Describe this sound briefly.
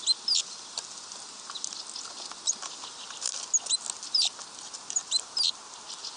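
Great tits pecking and hammering at peanuts through a mesh feeder bag.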